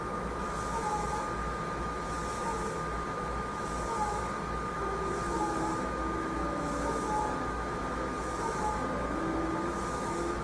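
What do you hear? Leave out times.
Running noise heard inside an E217 series electric commuter train's motor car at steady speed: a continuous rumble of wheels on rail under one steady high tone that holds its pitch.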